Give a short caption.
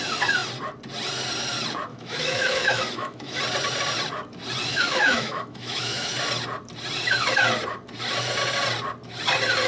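Motorized RCA-10H automated pipe scanner running a corrosion scan.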